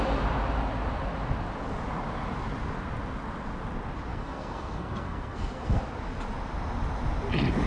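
Steady road-traffic noise from the street alongside, heard from a moving bicycle, with a rumble at the low end. A short knock comes about five and a half seconds in.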